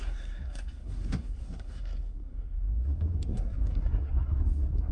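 Pickup truck driving slowly, heard from inside the cab: a low engine and road rumble that gets louder about two and a half seconds in, with a few light clicks and rattles in the first half.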